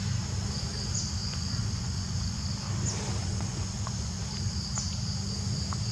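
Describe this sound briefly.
Insects buzzing steadily in a high band.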